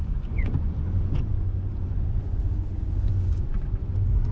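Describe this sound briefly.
Steady low rumble of a vehicle's engine and tyres heard from inside the cab while driving on rain-wet city streets, with a few faint ticks over it.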